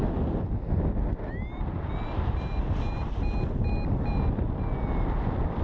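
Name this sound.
variometer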